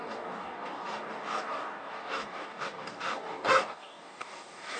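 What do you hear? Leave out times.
Uneven scraping and rubbing.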